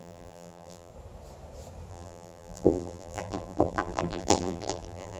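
An empty plastic cat litter tray knocking and clattering as a cat climbs into it and settles, a quick run of sharp knocks over about two seconds after a quiet start.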